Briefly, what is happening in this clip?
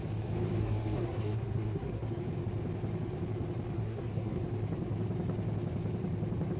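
Bell UH-1 Huey helicopter heard from inside the cockpit in flight: the turbine engine and rotor make a loud, steady drone.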